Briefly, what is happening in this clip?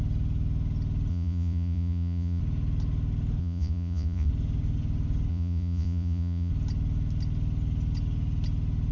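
Peterbilt 389 semi truck's diesel engine idling steadily, heard from inside the cab.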